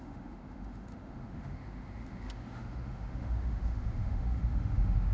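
Low rumble of a car heard from inside its cabin, growing steadily louder from about halfway through.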